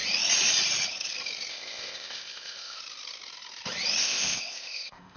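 Electric compound miter saw cutting through a wooden strip twice: each time the motor spins up and the blade shrieks through the wood, then the blade's whine falls away as it coasts down. A few light taps near the end.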